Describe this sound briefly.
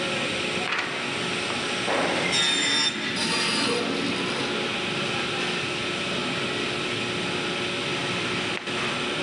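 Sliding table panel saw (a 315 Elite S) running steadily, with a constant whir and hum from its spinning circular blade.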